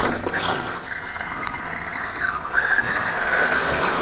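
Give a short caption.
Axial SCX10 scale RC crawler's electric motor and gears whining, the pitch wavering up and down with the throttle as it crawls through shallow creek water.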